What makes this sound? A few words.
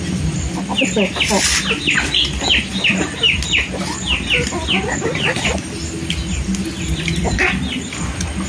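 chicken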